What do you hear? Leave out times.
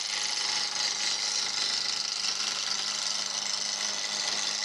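Homemade belt-driven wood lathe running with a steady motor hum while a hand-held turning tool cuts a spinning square wooden blank down to round, giving a continuous scraping hiss of wood being shaved.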